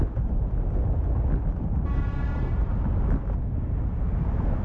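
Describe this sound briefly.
Wind rumbling on a moving camera's microphone over passing road traffic.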